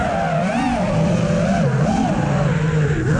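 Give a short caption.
EMAX Hawk 5 five-inch FPV quadcopter's brushless motors whining, the pitch rising and falling constantly with the throttle.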